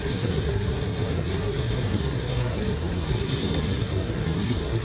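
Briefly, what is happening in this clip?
Steady cabin noise inside an Embraer ERJ-175 airliner descending on approach: the drone of its General Electric CF34-8E turbofans mixed with rushing airflow, holding an even level throughout.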